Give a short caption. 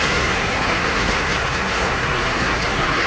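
Steady classroom room noise, an even hiss with no speech.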